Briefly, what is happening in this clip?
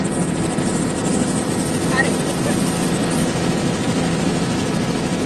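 Helicopter cabin noise in flight, heard from inside: the steady drone of the rotor and engine, with a set of low hum tones that holds level without change.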